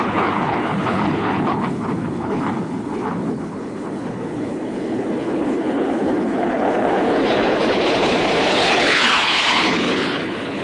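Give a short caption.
F-105 Thunderchief's J75 turbojet on takeoff, a loud steady jet roar. It starts abruptly.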